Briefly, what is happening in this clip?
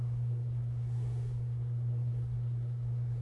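A steady low hum: one unchanging deep tone.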